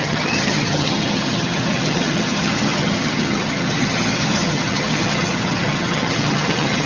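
Hydroseeder running: a steady engine-and-pump hum with the hiss of slurry spraying from the hose. A couple of short thumps near the start.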